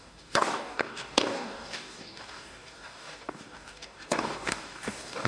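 Tennis ball on a clay court: several sharp pops, irregularly spaced, from the ball being bounced before the serve and then struck by racket strings in the serve and rally. A man's voice comes in right at the end.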